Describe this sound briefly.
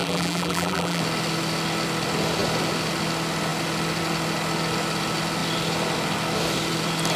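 A steady hum with a constant low tone, unchanging throughout.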